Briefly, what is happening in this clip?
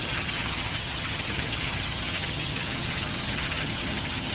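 Fountain water jets splashing into a shallow stone basin: a steady, even hiss of falling spray, much like rain on a hard surface.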